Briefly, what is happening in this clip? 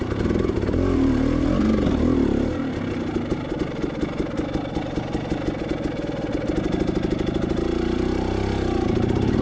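Dirt bike engine running under load as it climbs over rocks, revving up and down, with clatter from the bike.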